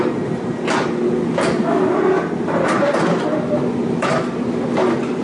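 Komatsu hydraulic excavator's diesel engine running steadily while its bucket and thumb tear at a building's steel frame, with a string of sharp metal clanks and crashes of breaking debris at irregular intervals.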